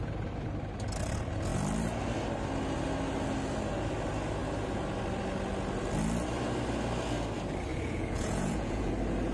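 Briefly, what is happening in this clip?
Diesel tractor engines running hard at work.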